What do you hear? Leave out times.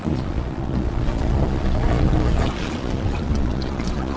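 Wind rumbling on the microphone over water splashing and lapping around a small open boat, with many small scattered splashes and drips throughout.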